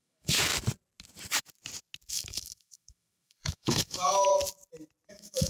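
Several short, loud bursts of rustling, crackling noise, with a woman's voice speaking a few words about two thirds of the way through.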